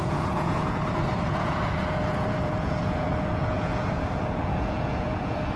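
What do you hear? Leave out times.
Airbus A350-900's Rolls-Royce Trent XWB jet engines at takeoff thrust during the takeoff roll.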